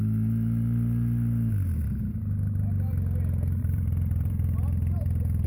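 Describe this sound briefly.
Engine of a side-by-side off-road UTV running close by.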